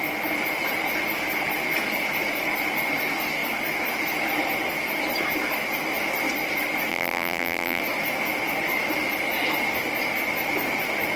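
Steady background hiss with a constant high-pitched whine running under it, unchanging throughout.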